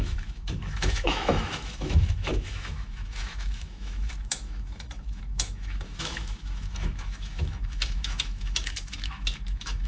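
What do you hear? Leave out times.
Irregular clicks and knocks of metal brake parts and tools being handled and seated on a car's wheel hub during a brake job.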